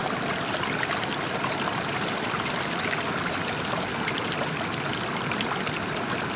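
Steady sound of flowing stream water, an even rush with faint flickers of burbling and no change in level.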